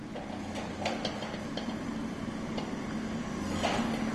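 Tigercat 234 knuckleboom log loader's diesel engine running steadily while its grapple works a bundle of pine logs onto a log truck, with several sharp knocks of logs, bunched in the first two seconds and again near the end.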